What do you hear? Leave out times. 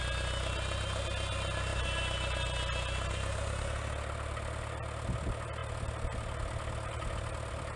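Vintage Fordson tractor engine running steadily, driving a circular saw bench by a long flat belt.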